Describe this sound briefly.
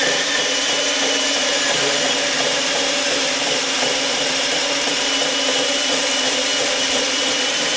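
Ridgid R8604B 18-volt cordless compact band saw running at its top speed setting, its blade cutting through 3/8-inch-thick steel: a steady motor whine over the blade grinding through the metal.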